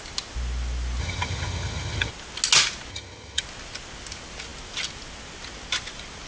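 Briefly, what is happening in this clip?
Scattered small plastic clicks and taps as the Beomaster 8000's control-panel cover, with its sliders and switch connectors, is worked by hand onto its circuit board.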